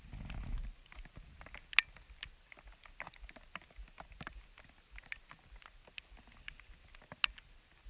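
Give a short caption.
Raindrops ticking irregularly on the camera housing of a small sailboat under sail, over a low rumble of wind and water.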